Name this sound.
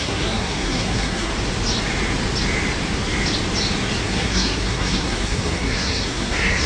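bird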